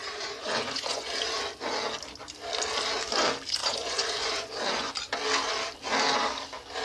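Metal ladle stirring soup in a metal pot, scraping against the pot in repeated strokes a little more than once a second while cornflour slurry is stirred in to thicken the soup.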